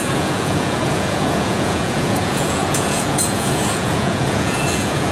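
Steady background noise with light metal clinks from stainless steel channel-letter strips being handled against a metal table: a sharp clink right at the start and two more a little after three seconds in.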